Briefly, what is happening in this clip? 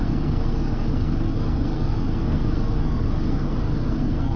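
Scania OmniLink CL94UB city bus's diesel engine running steadily at an even pitch, with no rises or falls in revs.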